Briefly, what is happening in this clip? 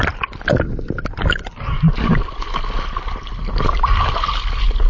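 Water gurgling and sloshing around a spearfisher's camera, with irregular knocks and bursts of bubbling.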